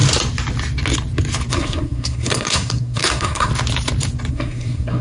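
Trading cards being handled and flipped through by hand: faint, irregular light clicks of card stock.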